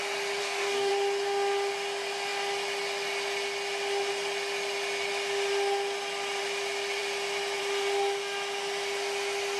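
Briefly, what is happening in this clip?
CNC router spindle running steadily while its small carving bit cuts a relief pattern into a wooden panel. It holds one steady tone over the hiss of the cut, with small swells in loudness as the bit moves through the wood.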